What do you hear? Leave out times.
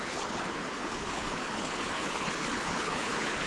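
Small rocky creek running over riffles and little cascades: a steady, even rush of water.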